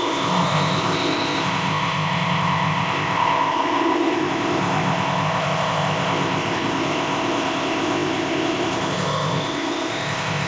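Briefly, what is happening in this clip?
6.7-litre diesel truck engine running hard on a chassis dynamometer, its pitch rising and falling slowly.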